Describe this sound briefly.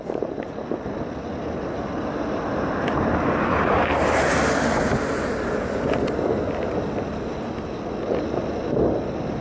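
Distant fireworks show.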